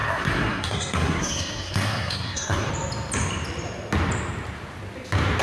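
A basketball being dribbled on an indoor court, irregular sharp bounces, mixed with short high squeaks of sneakers on the court floor.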